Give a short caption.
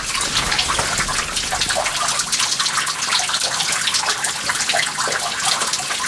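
Water dripping in a cave: many separate drops, some deeper and some sharper, falling irregularly over a steady trickle of running water.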